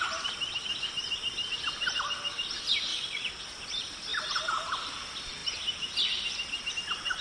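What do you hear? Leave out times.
Birds chirping.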